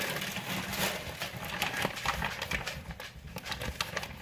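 Plastic food bags crinkling and rustling as they are handled, with irregular crackles throughout.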